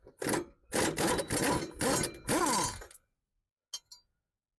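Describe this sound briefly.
Metal tools and parts clanking and rattling.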